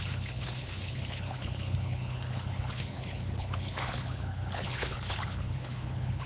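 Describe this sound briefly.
Water splashing and trickling in short, irregular strokes over a steady low hum.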